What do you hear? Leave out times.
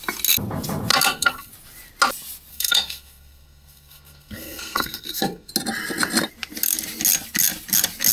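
Socket ratchet wrench clicking in quick runs of strokes as a bolt is turned, with clinks of metal tools and parts in between.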